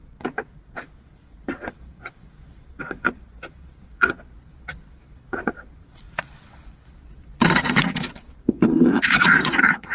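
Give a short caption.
Light taps as small plastic cups are set down one at a time.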